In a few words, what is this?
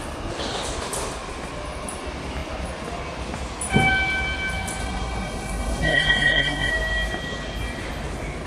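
train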